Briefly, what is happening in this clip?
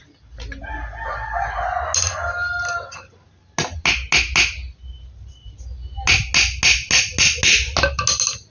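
A small hammer knocking thin nails into the light wooden slats of a cage frame.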